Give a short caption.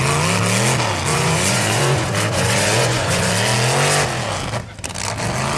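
Modified lawn tractor's engine at full throttle pulling a weight-transfer sled.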